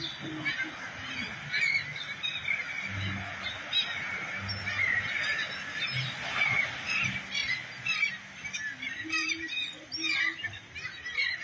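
A large flock of seabirds calling at once over the water: a dense chorus of many overlapping squawks, with some short lower notes mixed in.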